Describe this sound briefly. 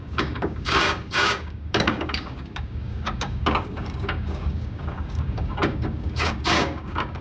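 Ratchet wrench with a motor working bolts under a car, run in many short bursts.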